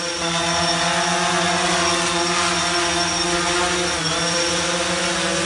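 Multirotor agricultural spray drone's propellers humming faintly at a steady pitch. The pitch dips briefly about three and a half seconds in.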